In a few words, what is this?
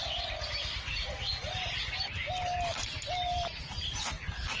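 jackfruit cutting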